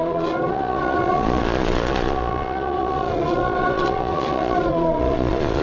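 Skid steer engine and hydraulics running a Harley rake under load, a steady rumble with a whine whose pitch dips and rises as the load changes, and brief crackles from debris.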